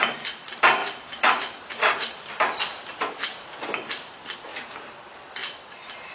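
Hand pump of a porta-power hydraulic body jack being worked stroke by stroke, a run of sharp clicks roughly twice a second, as the ram pushes a car's frame rail outward.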